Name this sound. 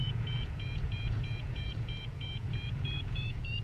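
variometer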